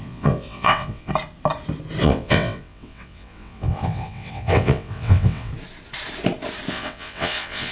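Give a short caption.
Argo cornstarch being crunched: a rustling stretch.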